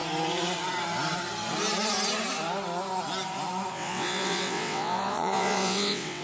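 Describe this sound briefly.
Several remote-control 4WD race trucks running around a dirt track, their motors rising and falling in pitch over and over as they accelerate and back off, several at once.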